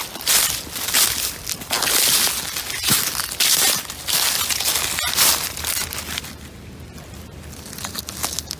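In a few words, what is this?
footsteps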